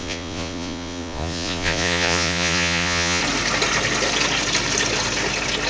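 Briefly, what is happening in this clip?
Kitchen tap running, filling a bowl with water.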